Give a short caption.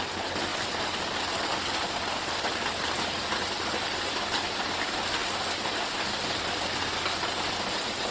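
Steady rain falling on trees and vegetation, an even hiss that holds at the same level throughout.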